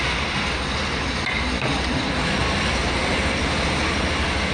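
A wooden mallet tapping a small carving chisel into wood: two sharp taps about one and a half seconds in, and one more near the end, over a steady background hiss.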